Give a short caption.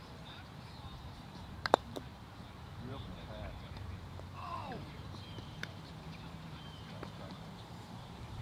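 A croquet ball being hit.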